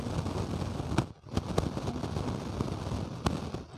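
Crackling, rushing noise with several sharp clicks scattered through it.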